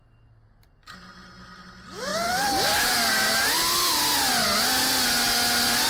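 The motors and propellers of a GEPRC Cinelog 35 FPV quadcopter, recorded by its onboard camera. They spin up at idle a little over half a second in, then throttle up about one and a half seconds in to a loud high whine whose pitch rises and falls with the throttle as the drone lifts off and flies.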